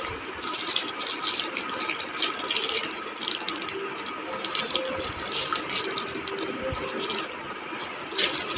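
Thin clear plastic bag crinkling and rustling as a mobile phone is worked out of it, in a dense run of small crackles. A slightly sharper tap comes near the end as the phone is set down on paper.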